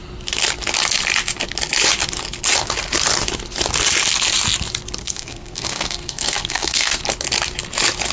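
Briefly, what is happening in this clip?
Foil trading-card pack wrappers crinkling and tearing as packs are ripped open by hand, amid scattered clicks and knocks of handling.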